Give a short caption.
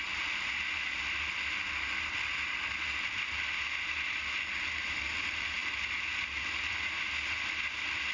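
Steady rushing wind and road noise on the microphone of a camera moving along an asphalt road, with a low rumble underneath and no change in pace.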